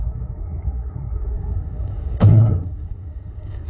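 A single loud bang from an aluminium slam-latch storage bay door on a motorhome, a little over halfway through, ringing briefly, over a steady low rumble.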